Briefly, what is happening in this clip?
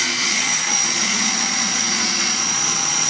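Handheld circular saw ripping lengthwise through a thick live-edge wood slab, its motor running steadily under load.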